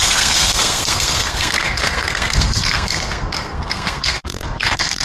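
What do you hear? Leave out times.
Aerosol spray-paint cans fitted with fat caps, hissing in stop-start bursts of varying length as paint is sprayed onto a wall, with sharp clicks and crackles between the bursts.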